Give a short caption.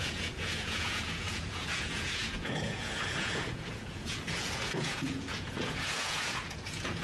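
Rustling and scattered light knocks of a person shifting and getting up from a table.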